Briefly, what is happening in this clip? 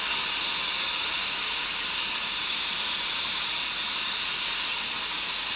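Compressed air being blown down from a steam locomotive that runs on compressed air instead of boiler steam, venting to drop its air pressure.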